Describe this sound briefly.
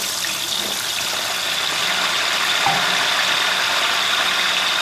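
Peeled garlic cloves frying in a large aluminium pot of hot oil with dried red chillies.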